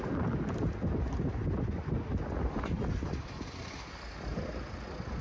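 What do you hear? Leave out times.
Wind buffeting a phone microphone outdoors.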